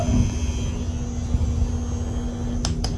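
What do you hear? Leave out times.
Steady low hum of a moving elevator.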